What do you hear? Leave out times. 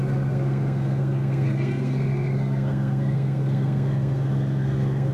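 Helicopter in flight heard from inside its cabin: a loud, steady, even drone with one strong low hum and fainter overtones above it.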